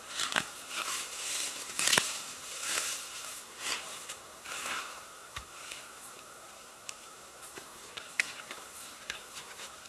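Footsteps, a soft step about once a second, that stop about halfway through; after that only faint scattered ticks.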